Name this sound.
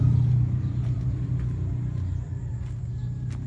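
vehicle engine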